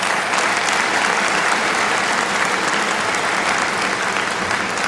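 A large seated audience applauding: dense, steady clapping that eases a little toward the end.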